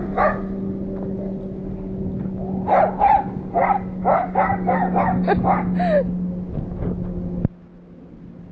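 Dog barking during play: two barks at the start, then a quick run of about a dozen barks over some three seconds. A steady low hum underneath cuts off with a sharp click near the end.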